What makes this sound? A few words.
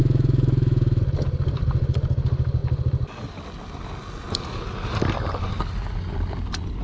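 motorcycle engine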